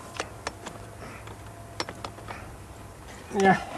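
Short sharp metallic clicks and knocks, about six of them in the first two and a half seconds, from the steel frame and folding legs of a carp unhooking cradle being worked open by hand.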